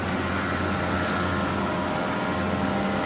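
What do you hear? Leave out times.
Powered paraglider's small engine buzzing steadily as it flies, a snowmobile-like drone, over the rush of a fast river.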